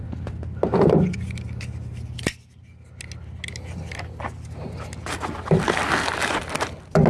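A padded plastic bubble mailer being handled and cut open with a utility knife: crinkling and rustling, with a sharp click about two and a half seconds in. The rustling grows busier near the end, with one loud crackle.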